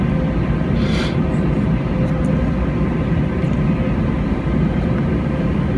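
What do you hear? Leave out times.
Steady low rumble of airliner jet engines, with a faint steady hum over it.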